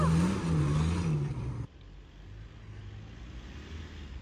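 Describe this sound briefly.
A small 4x4's engine runs hard as it drives through a shallow river, with water splashing and spraying.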